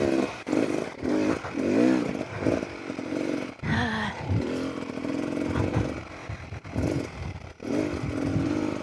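Beta Xtrainer 300 two-stroke dirt bike engine revving, its pitch rising and falling over and over as the throttle is worked while riding.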